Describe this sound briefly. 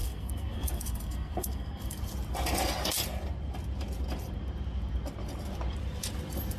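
Clicks, knocks and small rattles of an MSA Comfo Classic half-mask respirator being handled and its cartridges turned.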